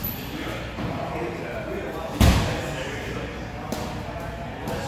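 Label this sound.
thud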